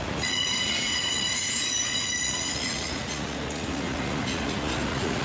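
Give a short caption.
Autorack freight cars of a Norfolk Southern train rolling past: a steady rumble of wheels on rail.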